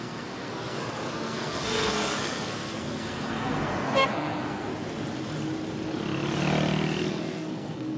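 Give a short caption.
Busy city street traffic.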